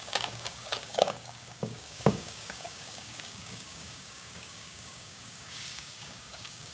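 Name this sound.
dishes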